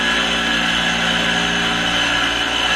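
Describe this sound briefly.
Electric motor of an electrospinning disc collector spinning the shaft and disc at a little over 3,000 rpm, a steady whir.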